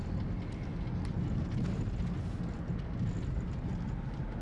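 Steady low rumble of a car on the move: engine and tyre noise heard from inside the cabin.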